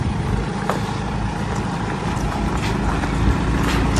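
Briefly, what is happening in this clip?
A parked fire engine's diesel engine running at a steady idle, its hum growing gradually louder.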